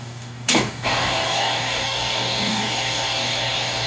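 A sharp click, then a steady electrical hum with a faint whine that starts about a second in and holds level, as of a device switched on.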